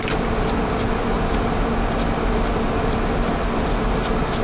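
Paintbrush bristles flicking over the copper fins of a laptop heatsink while brushing packed dust out of them. The result is a faint run of light, irregular ticks over a low steady hum.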